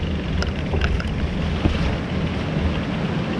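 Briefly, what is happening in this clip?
Bicycle riding down a dirt trail: wind buffets the microphone with a steady low rumble over a haze of tyre noise, broken by frequent small clicks and knocks.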